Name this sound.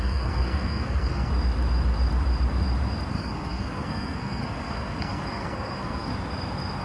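cricket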